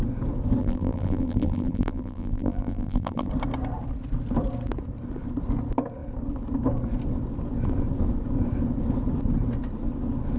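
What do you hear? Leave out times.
Steady low rumble of wind on the microphone and tyres running over rough grass on a cyclocross bike, with scattered rattles and clicks from the bike over bumps.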